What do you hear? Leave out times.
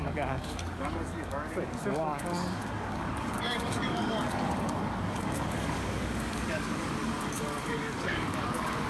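Chatter of people standing in a long sidewalk queue, voices passing by as the recorder walks along the line, over a low steady hum.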